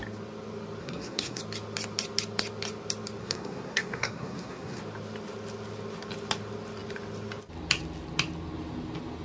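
Wooden spoon clicking and scraping against a ceramic bowl while tossing vegetables in tofu mayonnaise: a quick run of light clicks in the first few seconds, then a few scattered single clicks.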